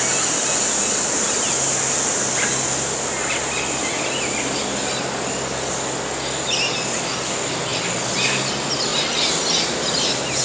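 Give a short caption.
Steady high-pitched insect chorus.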